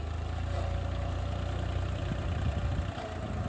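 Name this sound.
tractor engine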